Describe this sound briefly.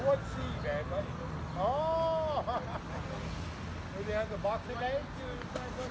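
City street traffic: passing cars give a steady low rumble, with scattered voices nearby.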